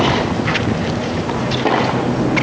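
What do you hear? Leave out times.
Tennis rally.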